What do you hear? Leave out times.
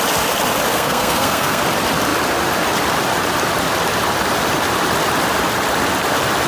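Mountain stream rushing and splashing over boulders and stones, a steady rush of water.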